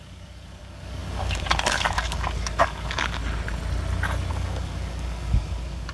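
A car tyre slowly rolls over a toy bear full of pink liquid and crushes it. About a second in, a run of wet squelches and sharp crackles starts as the toy bursts and the liquid squirts out, then thins out. The car's low engine hum runs underneath, and there is a single low thump near the end.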